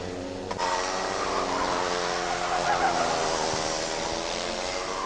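Racing karts' two-stroke engines running at high revs, a buzzing whine whose pitch falls and rises again. The sound changes abruptly and gets a little louder about half a second in.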